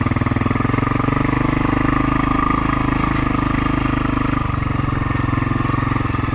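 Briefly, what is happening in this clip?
ATV engine idling.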